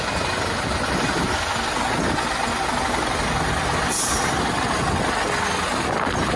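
Low steady rumble from a Mitsubishi Fuso heavy truck, with wind on the microphone. A short, high air hiss comes about four seconds in, and a louder, rougher burst about two seconds later.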